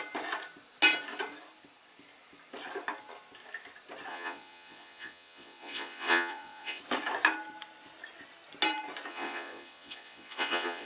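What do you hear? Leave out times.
Steel ladle stirring melting palm jaggery in a stainless-steel pot, clinking and knocking against the pot's sides at irregular moments, each knock ringing briefly.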